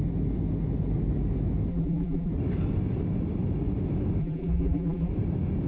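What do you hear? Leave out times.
Steady airliner cabin noise in flight: a low, even rumble of engines and airflow heard from inside the cabin.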